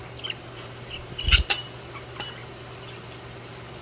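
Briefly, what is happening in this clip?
Pet budgerigars chirping and chattering in their cage: many short, high chirps scattered throughout, over a steady low hum. There is one sharp knock late on.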